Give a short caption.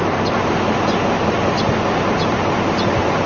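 Steady rushing outdoor noise.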